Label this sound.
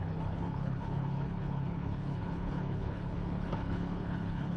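UTV engine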